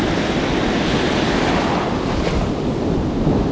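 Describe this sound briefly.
Surf waves washing and breaking around a wading angler, with wind buffeting the microphone.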